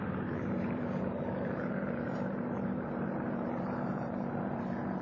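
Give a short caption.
Two Spitfires' piston engines droning in a low fly-past.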